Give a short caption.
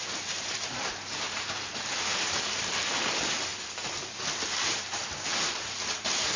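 Plastic courier satchel and bubble wrap crinkling and rustling continuously as a parcel is pulled out and unwrapped by hand.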